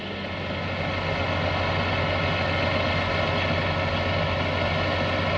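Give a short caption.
Diesel engine of a UAM 215 rail maintenance draisine running steadily with a low, even hum.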